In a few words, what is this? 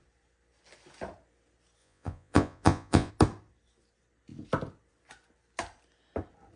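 sandpaper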